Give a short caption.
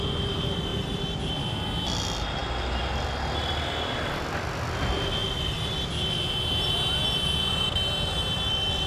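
Busy city-street traffic: the running of auto-rickshaws, motorbikes and cars at an intersection.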